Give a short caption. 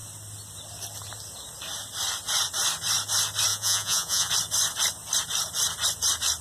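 Hand-drill friction fire: a wooden spindle spun back and forth between the palms grinds into a wooden fireboard with a rhythmic rubbing scratch.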